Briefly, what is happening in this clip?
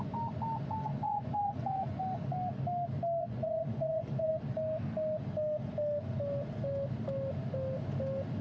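Glider variometer beeping in quick, even pulses.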